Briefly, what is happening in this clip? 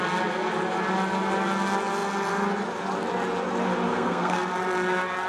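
A pack of small import race cars running laps on a paved oval track, several engines at high revs overlapping.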